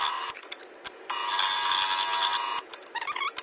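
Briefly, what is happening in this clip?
Scroll saw blade cutting through a wooden workpiece with a steady high buzz, in three spells with two short breaks between them.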